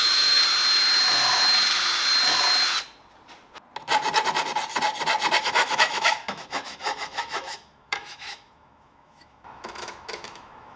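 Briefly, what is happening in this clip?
Power drill boring through a circular saw's metal base plate.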